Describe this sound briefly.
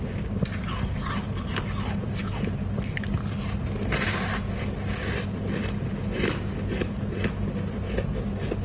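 Chunks of white freezer frost and shaved ice being bitten and chewed close to the microphone: scattered crisp crunches and crackles at irregular intervals, over a steady low hum.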